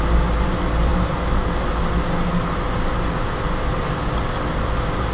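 Computer mouse button clicks. There are six short clicks, each a quick pair of ticks, spaced roughly a second apart over a steady low hum.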